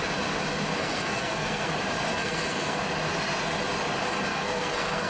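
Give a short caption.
Empty coal hopper cars of a freight train rolling steadily past through a grade crossing, heard from inside a stopped car.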